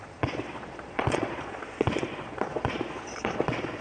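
A low-noise 100-shot firework barrage cake (Absolute Fireworks Neon Nites) firing: a string of sharp pops, a loud one every second or less, with smaller pops between.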